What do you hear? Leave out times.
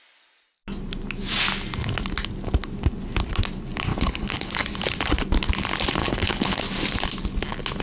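Crunching and chewing of crunchy snacks close to the microphone, among them an Umaibo puffed corn stick being bitten.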